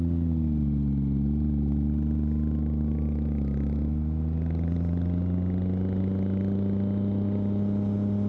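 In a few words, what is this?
motorcycle engine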